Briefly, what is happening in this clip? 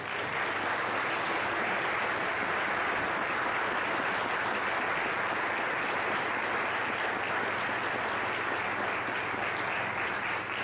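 Church congregation applauding.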